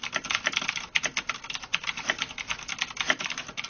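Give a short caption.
Computer keyboard being typed on.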